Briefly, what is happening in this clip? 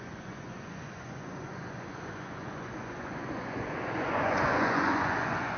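A car drives past.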